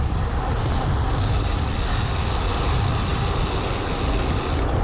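Steady low rumble of wind buffeting the microphone, mixed with road noise, while riding a bicycle.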